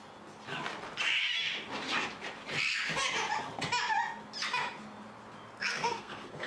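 An excited dog giving high-pitched yips and whines in about seven short bursts, with a baby laughing among them.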